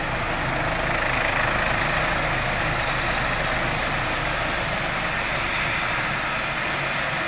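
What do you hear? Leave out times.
Eurocopter EC135 rescue helicopter idling on the helipad with its engines running and main rotor turning: a steady high turbine whine over rotor noise.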